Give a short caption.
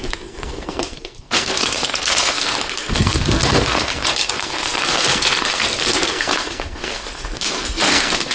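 Plastic snack packets and bags crinkling and rustling as they are handled and packed, with occasional light knocks of items being set down.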